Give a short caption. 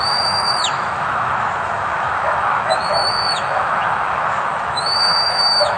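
Shepherd's whistle commands to a working sheepdog.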